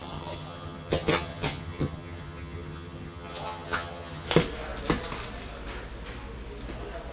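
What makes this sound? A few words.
shrink wrap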